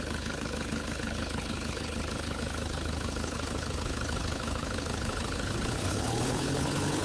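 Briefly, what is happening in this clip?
Toyota Hilux 3.0 L four-cylinder turbo diesel (1KD-FTV) idling steadily.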